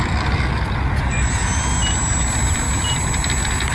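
Small electric RC aerobatic plane's brushless motor (Rimfire .10) running at taxi power, a thin steady high whine over a strong low rumble. Short faint beeps come about once a second from about two seconds in.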